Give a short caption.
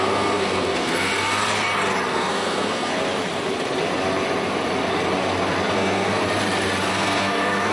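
A group of small motor scooters running, riding off and passing close one after another.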